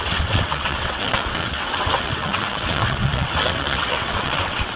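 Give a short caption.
Storm wind buffeting the microphone.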